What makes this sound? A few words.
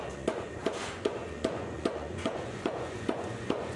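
glue brush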